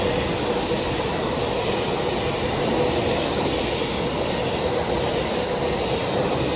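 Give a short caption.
Freight train passing.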